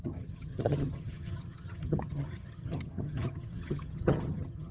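Small waves slapping against a drifting fishing boat's hull at irregular intervals, over a steady low hum.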